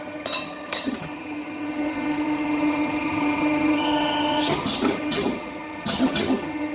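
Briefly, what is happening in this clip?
Tube end-forming machine running with a steady hum.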